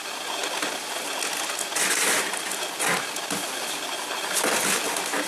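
Two cats scuffling: three short noisy bursts, the loudest about one and a half seconds in, over a steady low background hum.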